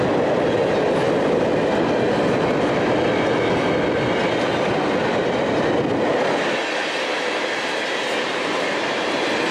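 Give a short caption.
Empty covered hopper cars of a long freight train rolling past at trackside: steady, loud noise of steel wheels on rail.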